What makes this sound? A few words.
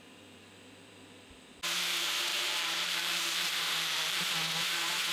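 angle grinder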